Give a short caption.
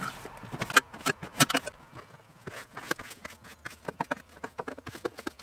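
Hand brush sweeping out a car footwell in quick, short scraping strokes.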